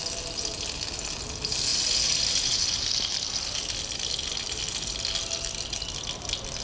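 Hot refined vegetable oil sizzling in a non-stick kadai with a pinch of salt just sprinkled in: a steady crackling hiss that swells about a second in and then eases a little. The salt goes in to keep the oil from spattering.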